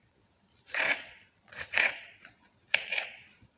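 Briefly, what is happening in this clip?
Short, crisp scraping strokes of a hand-held blade working raw food, coming in irregular runs with brief pauses.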